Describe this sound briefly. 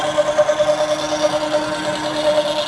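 Vertical milling machine's face mill cutting a long steel bar under flood coolant: a steady machining hum with a high whine over it, and a few louder moments.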